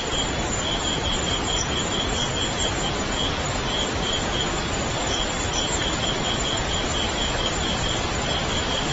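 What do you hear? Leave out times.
Crickets chirping at night: a steady run of evenly spaced chirps with a few short breaks, and a higher continuous insect trill above it, over an even hiss.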